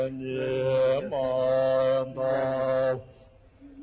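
Male Buddhist ritual chanting on a low, steady pitch, sung in long held phrases that break off a little after three seconds in.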